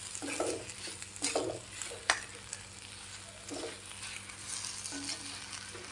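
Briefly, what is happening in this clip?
A spatula stirring a drumstick and tomato stir-fry in a sizzling kadai, with scattered scrapes and knocks against the pan.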